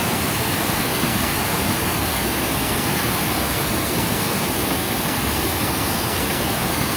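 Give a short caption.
Small creek waterfall, water cascading over rock ledges into a pool in a steady, unbroken rush.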